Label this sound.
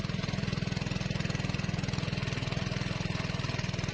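boat engine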